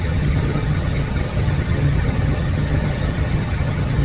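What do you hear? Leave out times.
Car driving at steady speed, heard from inside the cabin: a constant low rumble of road and engine noise.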